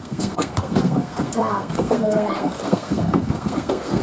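Wind on the microphone and sea noise aboard a small fishing boat, with a few sharp clicks in the first second and indistinct voices talking in the middle.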